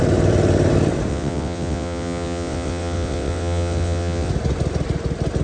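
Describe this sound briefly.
Tiller-steered outboard motor pushing a boat at speed.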